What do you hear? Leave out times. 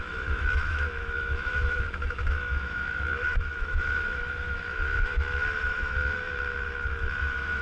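A 65cc two-stroke motocross bike's engine running hard, its pitch rising and falling with the throttle, with heavy wind buffeting and bumps on the microphone.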